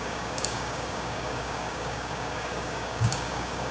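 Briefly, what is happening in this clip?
A few faint, sharp clicks from computer use, spaced irregularly.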